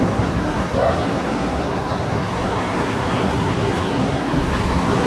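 Steady outdoor ambience of a calm beach: an even background hiss with faint distant sounds and no nearby voice.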